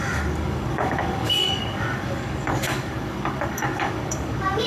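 A spoon clinking against metal kitchenware as spice powder is spooned into a pressure cooker: scattered sharp clicks, one with a short ringing ping about one and a half seconds in and a quick run of taps near the end, over a low steady hum.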